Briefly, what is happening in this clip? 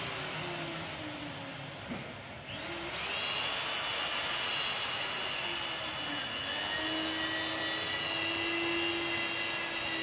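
Corded handheld electric polisher whining steadily as it spins a felt pad over glass during glass polishing.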